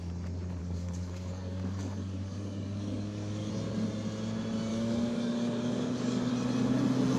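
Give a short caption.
Off-road 4x4's engine held at high, steady revs to drive its hydraulic winch.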